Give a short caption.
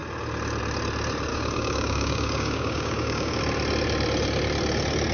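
Mahindra tractor's diesel engine running steadily as it pulls a seed drill through tilled soil.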